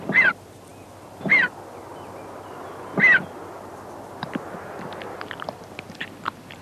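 Griffon vulture chick begging at the nest: three short, rising-and-falling calls about a second and a half apart, then a run of quick light clicks and taps while the chick takes food from the adult's beak.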